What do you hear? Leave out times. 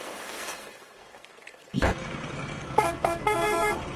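Truck horn and engine sounds in separate bursts.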